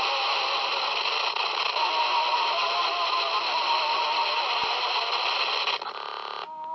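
Loud hiss and static from a Sony cassette recorder's small speaker, with faint warbling tones inside it. It cuts off about six seconds in, changes briefly to a rougher buzz, and ends on two steady tones.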